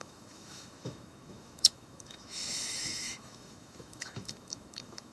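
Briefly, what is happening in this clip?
Small toy bowls being set down and handled on a hard tabletop.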